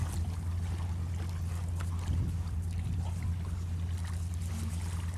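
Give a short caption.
A dog digging in sand with its front paws over a steady low drone.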